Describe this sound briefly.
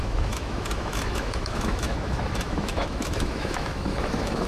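Scott Genius mountain bike rolling fast over a dirt trail: a steady rumble of tyres on the ground with scattered sharp clicks and rattles from the bike and loose stones.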